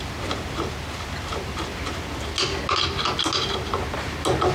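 Light metallic clicks and ticks of a small screwdriver and screws against a distributor's metal housing as the screws are fitted: a cluster of clicks about two and a half seconds in and a few more near the end.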